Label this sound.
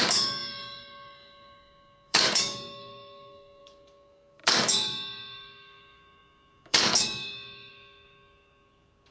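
airsoft rifle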